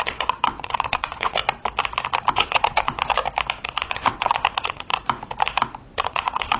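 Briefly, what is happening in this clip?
Fast, continuous typing on a NuPhy Air60 V2 low-profile mechanical keyboard fitted with Cowberry switches: a dense run of rapid key clacks.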